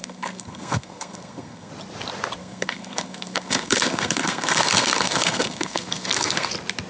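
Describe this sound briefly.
Potato chips crunching.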